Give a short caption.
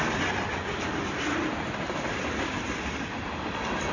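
Freight cars of a Norfolk Southern mixed freight train rolling past, a steady rumble and rattle with wheels clicking over the rail joints.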